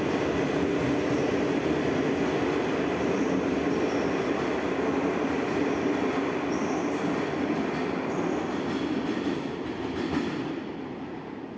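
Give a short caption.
Madrid Metro Serie 8400 underground train at a station platform.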